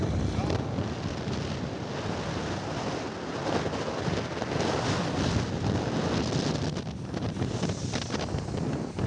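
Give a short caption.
Wind buffeting a phone microphone on a moving motorbike, a loud rough rush that swells and eases, with the bike's running noise underneath.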